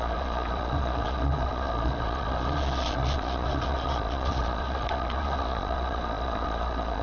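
Old paper songster booklet handled and its pages turned: a soft paper rustle about two and a half seconds in and a light tick a couple of seconds later, over a steady low background hum.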